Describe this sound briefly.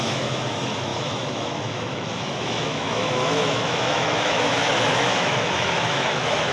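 A pack of UMP dirt-track modified race cars' V8 engines running hard around the oval.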